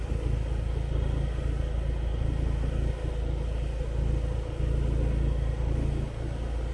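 Steady low rumble of a motorbike riding along at an even pace, heard from the bike itself.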